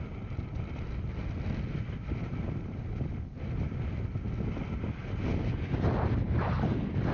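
Strong wind buffeting a helmet camera's microphone, a loud low rumble that gets gustier and louder from about five seconds in.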